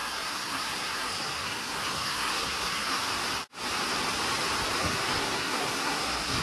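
Heavy rain pouring down in a storm, a steady loud rushing noise, with a break where the video cuts about halfway through. A few low thumps come near the end.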